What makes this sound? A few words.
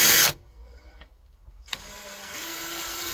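electric drill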